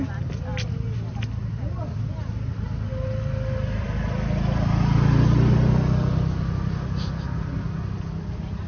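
A motor vehicle driving past: a low rumble that swells to a peak about five and a half seconds in, then fades away.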